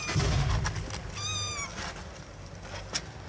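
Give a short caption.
A kitten meowing over and over.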